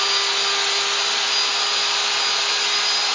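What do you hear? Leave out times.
Electric handheld router running at full speed with a steady high whine as its bit cuts a groove into a high-density polyethylene cutting board, pushed along a clamped straight edge.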